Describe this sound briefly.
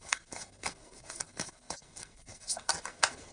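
Tarot cards being shuffled by hand.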